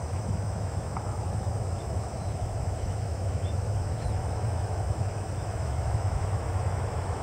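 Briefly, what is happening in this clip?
Jet engine noise of a Boeing 737-800's CFM56 turbofans as the airliner moves along the runway.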